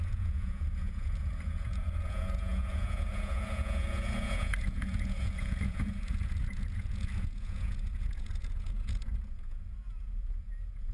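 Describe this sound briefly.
2000 Toyota Celica GT's 1.8-litre four-cylinder engine running as the car drives slowly, with a steady low rumble of wind and road noise on the microphone.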